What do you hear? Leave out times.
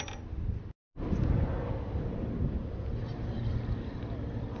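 Wind rumbling steadily on the microphone, with scattered small clicks and taps of fishing tackle being handled as a small puffer is taken off the hook.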